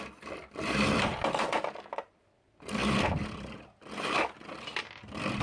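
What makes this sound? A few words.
toy car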